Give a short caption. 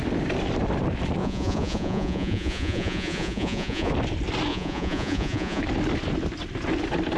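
Wind buffeting an action camera's microphone during a fast e-mountain-bike descent of a steep dirt trail, with the tyres rolling over rough, rocky ground. Short knocks and rattles from the bike come through the rush.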